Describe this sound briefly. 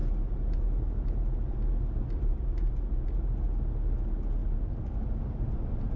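Steady low rumble of a car's engine and tyres on the road, heard from inside the moving car through a dashcam's microphone.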